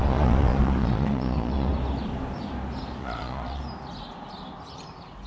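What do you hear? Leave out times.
A car driving past on the street.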